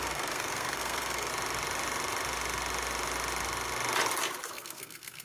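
Film projector running with a steady fast mechanical clatter. About three and a half seconds in it breaks into a short loud burst, then quieter irregular clicks and pops.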